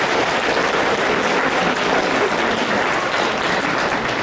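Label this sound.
audience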